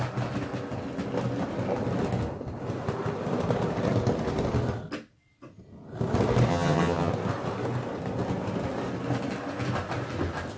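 Model railway locomotive running along the track: the whirr of its small electric motor with rapid clicking of the wheels over rail joints and points. The sound cuts out suddenly for about half a second just past the middle, then comes back louder.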